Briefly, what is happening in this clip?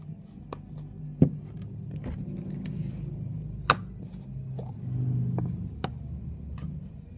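Handling noise at a model-making workbench.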